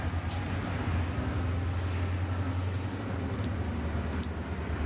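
MBTA F40PH-2C diesel locomotive's EMD 16-cylinder two-stroke engine running with a steady low drone as it pushes a commuter train away along the track, over rail noise with a few sharp clicks.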